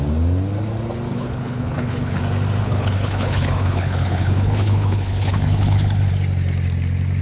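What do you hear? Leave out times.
Off-road 4x4 engines revving under load through deep mud.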